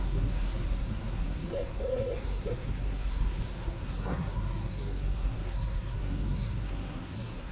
Via Aldo Moro, Sassoleone BO, Italy - Trees in the wind, toward the valley
Trees in the wind, toward the valley, recorded with a Sony PCM-M10